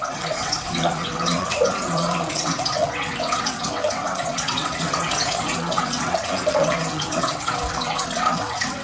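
A stream of tap water from a hose pours into a partly drained aquarium and splashes steadily onto the water surface as the tank is refilled during a water change.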